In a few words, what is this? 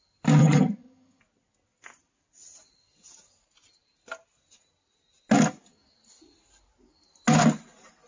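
knock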